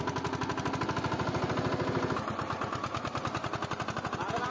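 Single-cylinder diesel engine of a VST 130 DI power tiller running with a loud, rapid, even chug of about nine beats a second. A brief rising tone joins near the end.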